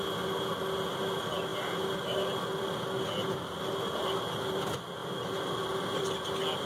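Cab noise of a truck cruising at highway speed: steady engine drone and road rumble, with a low hum that pulses a few times a second.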